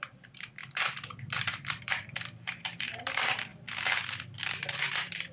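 3x3 Rubik's cube layers being turned quickly by hand: an irregular run of plastic clicks and clacks, several a second, with short pauses between turns.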